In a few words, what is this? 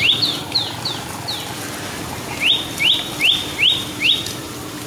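bird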